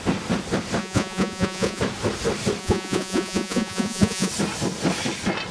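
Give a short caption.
An LMS Stanier Black Five 4-6-0 steam locomotive pulls away with a train. Its exhaust beats come steadily, growing faster and louder as it approaches and passes, with steam hissing.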